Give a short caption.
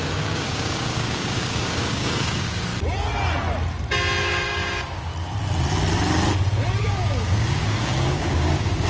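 Several demolition derby cars' engines revving and running hard together, rising and falling in pitch.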